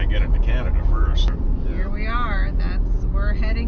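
Road and engine noise inside a moving vehicle's cabin, a steady low rumble, with a person talking over it.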